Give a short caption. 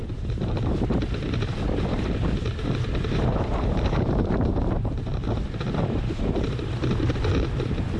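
Wind buffeting the microphone of a camera riding on an electric mountain bike, with rumble and many small knocks from the bike moving over rough ground.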